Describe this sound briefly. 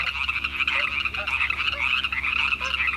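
Dense chorus of many frogs calling at once: a steady, unbroken mass of rapid, overlapping pulsed calls.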